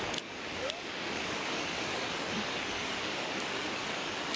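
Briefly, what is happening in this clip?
A fast mountain river rushing over rocky rapids.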